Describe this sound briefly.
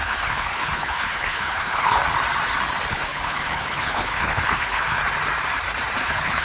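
A car driving along a road, heard from inside.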